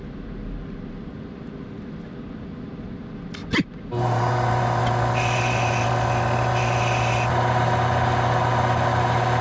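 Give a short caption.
Benchtop mini metal lathe running with a steady motor hum while it turns a layered leather cue tip.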